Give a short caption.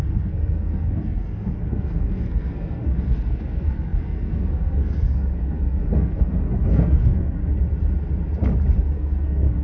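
A moving car's steady low rumble of road and engine noise, with a few sharp knocks along the way.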